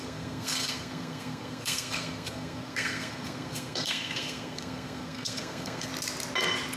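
Eating crab legs: scattered clicks and cracks of shell and clinks against dishes, with a sharper cluster about three and a half seconds in and the loudest crack near the end, over a faint steady hum.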